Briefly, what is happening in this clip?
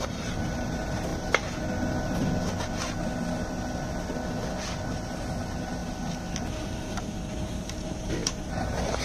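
Knife slicing tomatoes on a wooden cutting board, giving a few sharp taps of the blade against the board, over a steady mechanical hum.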